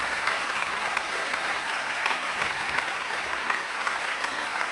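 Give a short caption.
A large concert-hall audience applauding steadily after a performance: a dense, even wash of many hands clapping that holds at the same level throughout.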